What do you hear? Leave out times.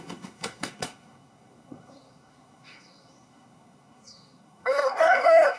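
Thai rooster flapping its wings in a quick run of about eight beats that grow louder.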